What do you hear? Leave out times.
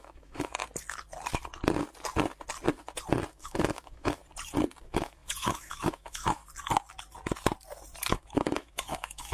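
Crushed ice being bitten and chewed close to a clip-on microphone: a rapid, continuous run of crunches, bite after bite.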